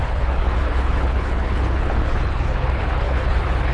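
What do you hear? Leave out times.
Light propeller aircraft's piston engine running steadily, a low, even engine sound without pauses.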